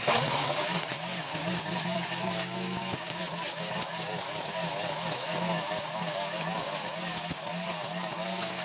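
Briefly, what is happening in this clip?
Petrol two-stroke string trimmer (weed eater) running at high revs as it cuts down long grass, its line whirring through the growth.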